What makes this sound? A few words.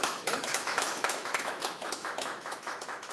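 clapping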